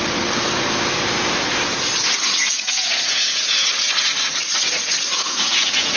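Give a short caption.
Parts washer spraying an engine oil sump with a steady rush of water, with a couple of sharp metal knocks as the pan is handled.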